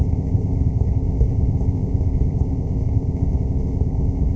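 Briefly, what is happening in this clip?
LS 6.0-litre V8 engine idling steadily, warming up after a cold start.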